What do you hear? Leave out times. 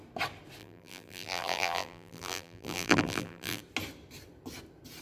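Wooden spoon scraping and stirring dry flour in a metal frying pan: a run of irregular rasping strokes against the pan, some louder than others, as the flour is dry-toasted for polvoron.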